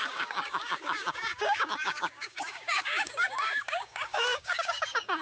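Several people laughing hard together in rapid, short bursts of laughter. Near the end one voice holds a single steady note.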